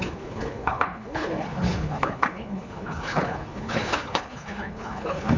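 Background chatter of voices with scattered sharp clinks and knocks of bowls, dishes and cutlery being handled on a table.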